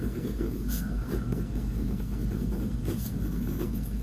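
Gel-ink rollerball pen writing on notebook paper: faint scratching of short handwriting strokes as the pen glides smoothly across the page.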